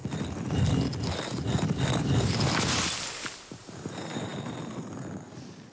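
Stone grinding as a giant carved stone head's jaw drops open: a low, rough grating rumble, loudest about two and a half seconds in, fading out near the end.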